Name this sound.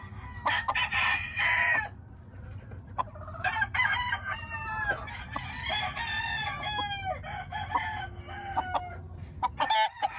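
rooster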